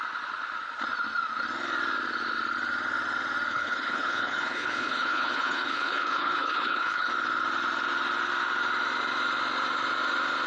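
Motorcycle engine pulling away and accelerating, its pitch climbing through a gear, dropping at a gear change about seven seconds in, then climbing again.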